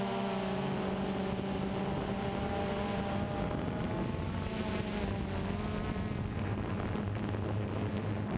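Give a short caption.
Quadcopter drone's electric motors and propellers buzzing steadily, heard from the camera riding on the drone, with wind noise over the microphone.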